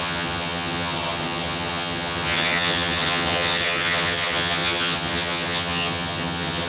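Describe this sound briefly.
Plastic stretch wrap squealing in wavering high squeaks as it is pulled off a hand-held roll and stretched around a shelter frame.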